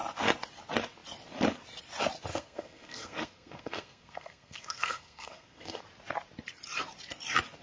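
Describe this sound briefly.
Freezer frost crunching in a dense, irregular run of crisp crunches and crackles, louder in a few bursts.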